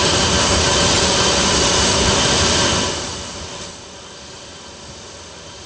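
Steady jet engine and airflow noise inside an airliner cabin in flight. About two and a half seconds in it fades down to a much fainter steady hiss.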